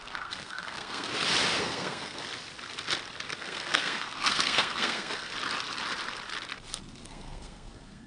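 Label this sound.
leaves and tarp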